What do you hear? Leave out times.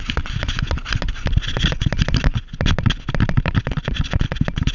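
Mountain bike descending a rough, rocky grass trail: a continuous fast rattle and clatter of the bike and camera mount jolting over the bumps, with a low rumble underneath.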